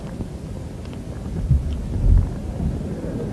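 Low rumble with a few soft thumps and faint clicks: microphone handling noise as a microphone changes hands before the next question.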